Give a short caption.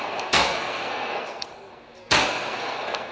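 Four 9mm pistol shots from a Glock 17 fired in an indoor range.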